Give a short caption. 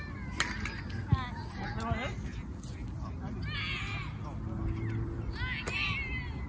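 A volleyball being struck by players' hands and arms.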